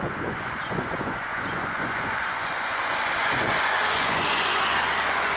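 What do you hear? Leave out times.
Road traffic passing.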